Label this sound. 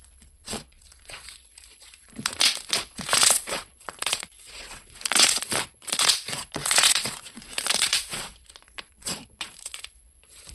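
slime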